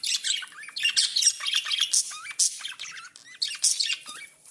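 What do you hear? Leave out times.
Budgerigars chattering: a dense, unbroken stream of quick chirps, squawks and warbling.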